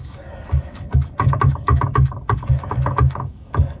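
Paintbrush dabbing and knocking against a plastic paint palette while mixing thick acrylic paint: a run of quick, irregular knocks, a few a second, starting about a second in.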